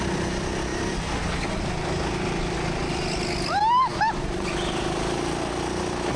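Onboard sound of a rental go-kart running steadily at speed, a continuous motor drone from the kart and the karts around it. About three and a half seconds in, as the kart corners, two short high squeals rise and fall.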